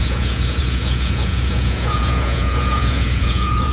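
Golden retriever panting while resting, over a steady low rumble. A thin, steady high tone comes in about halfway and breaks off a few times.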